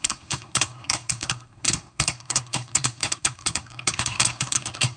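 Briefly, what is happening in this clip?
Two spinning Beyblade Burst tops clashing against each other in a plastic stadium.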